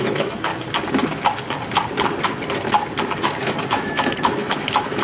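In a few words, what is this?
horse hooves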